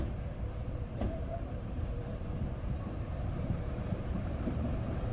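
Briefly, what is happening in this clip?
First-generation diesel multiple unit approaching and running in alongside the platform: its diesel engines and wheels on the rails grow steadily louder, with a few sharp clicks along the way.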